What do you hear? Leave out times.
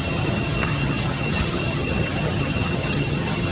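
Insects droning with a steady high-pitched whine over a constant hiss.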